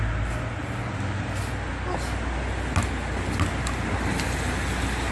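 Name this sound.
basketball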